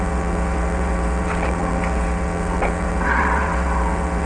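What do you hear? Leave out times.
Steady electrical mains hum on the recording, with a few faint clicks and a brief rustle as Bible pages are handled.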